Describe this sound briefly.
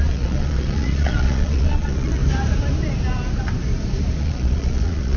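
Steady rumble of city road traffic, with cars and motorcycles passing, throughout.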